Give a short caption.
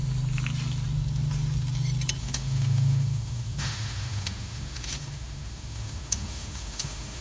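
Beef steaks sizzling in a wire grill basket over hot charcoal, a steady hiss with scattered sharp crackles and pops.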